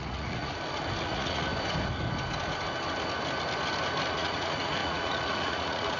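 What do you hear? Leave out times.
Diesel freight locomotives rolling slowly past at close range, their engines running with a steady rumble.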